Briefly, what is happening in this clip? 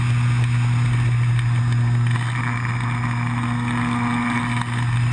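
ParkZone Radian electric glider's motor and propeller running at a steady pitch.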